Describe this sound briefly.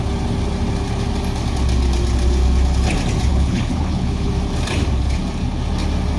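Diesel engine of a Peterbilt 320 automated side-loader garbage truck idling steadily. Over it come the knocks of the automated arm lifting and dumping recycling carts and short hisses of the air brakes as the truck creeps forward and stops.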